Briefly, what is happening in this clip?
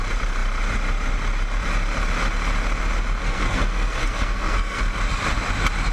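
Go-kart engine running at speed on track, heard from the driver's seat, with a steady heavy low rumble under it.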